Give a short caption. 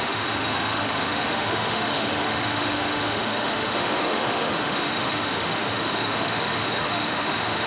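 Helicopter running at a constant speed, its engine and rotor giving a steady high-pitched whine of unchanging pitch over an even rushing noise.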